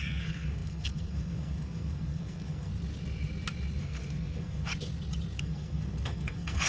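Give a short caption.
A few scattered metallic clicks and scrapes as the fittings of a Type 95 NCO sword are handled during reassembly.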